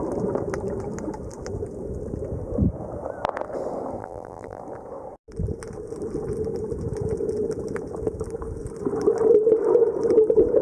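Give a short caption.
Muffled underwater noise from a camera beneath the surface: a steady low hum full of crackling and bubbling.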